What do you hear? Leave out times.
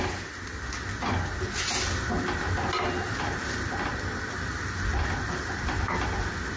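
Shrimp sizzling in a stainless steel frying pan over a gas flame while a wooden spatula stirs them.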